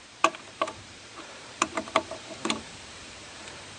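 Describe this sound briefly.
Hand ratchet with a socket on a pickup's lug nuts, clicking in short bursts of a few clicks at a time, about eight bursts, with light metal clinks as the nuts are worked loose.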